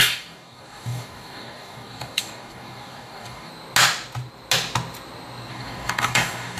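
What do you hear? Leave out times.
Plastic snaps and clicks as the back cover of a Samsung Galaxy Tab 3 tablet is pried off its frame with a metal pry tool, the retaining clips letting go one at a time. About ten sharp clicks come at uneven intervals.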